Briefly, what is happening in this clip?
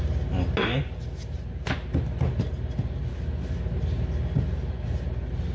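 Wooden rolling pin rolling out a sheet of puff pastry dough on a countertop.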